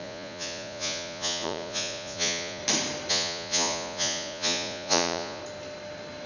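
Hammer blows struck through a wooden block onto a vac truck's auger stub shaft to drive it back: about a dozen quick, sharp knocks, roughly two a second, each with a short ring. The wood is too soft to give the shaft much movement.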